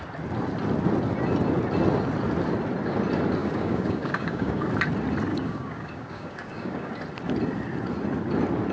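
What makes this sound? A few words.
wind noise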